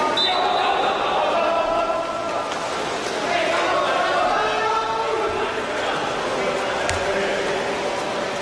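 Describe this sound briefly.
Water polo game in an echoing indoor pool hall: players' voices calling out throughout.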